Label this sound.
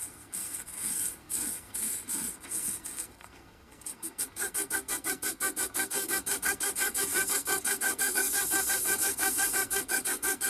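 servo motor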